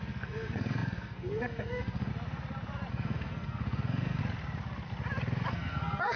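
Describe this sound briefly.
Trials motorcycle engine running at low revs, a steady low throb while the bike is worked through a tight turn.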